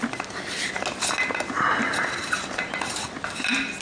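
Black plastic cap being unscrewed from a stainless steel Klean Kanteen Classic water bottle: threads scraping against the steel mouth, with small clicks and clinks and a sharper click near the end.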